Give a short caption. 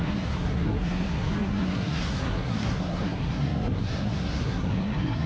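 Boat under way: a steady low engine hum under water rushing along the hull and wind buffeting the microphone.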